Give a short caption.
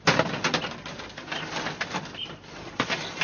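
Thin bamboo strips clacking, rustling and scraping against each other and the slatted bamboo floor as they are bent and woven into a chicken coop.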